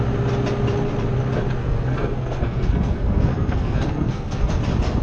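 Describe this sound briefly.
Kubota tractor's diesel engine running steadily under load while towing a finger-wheel hay rake, with irregular clicking and rattling from the rake and hitch.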